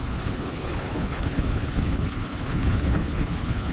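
Wind buffeting the microphone while travelling on the road, a gusty low rumble with no clear engine note.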